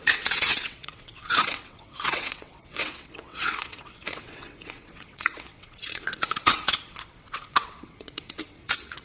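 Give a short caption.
A person biting and chewing deep-fried scorpions close to the microphone: crisp crunches and crackles come in quick runs with short pauses between.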